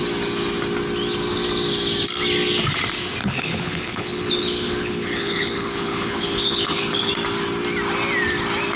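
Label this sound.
RC car motor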